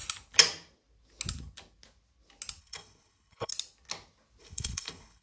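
Ratchet torque wrench run back and forth on the clutch hub nut: five bursts of rapid clicking about a second apart, some with a dull knock, as the nut is wound down.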